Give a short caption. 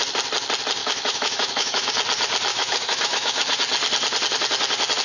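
Impact driver hammering rapidly and steadily on a socket fitted over a rusted, seized brake bleeder in a brake caliper, working to break it loose.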